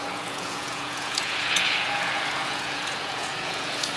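The Packard Merlin V12 engine of a P-51D Mustang making a steady, fairly faint drone as the fighter approaches low, over a hiss of open-air background noise.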